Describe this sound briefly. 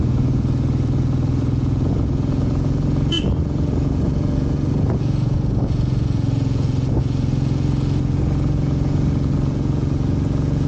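Motorcycle engine running steadily under way.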